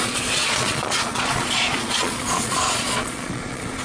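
Paper rustling as a hand handles and turns the page of a picture book: a quick run of short scrapes and swishes that dies away after about three seconds.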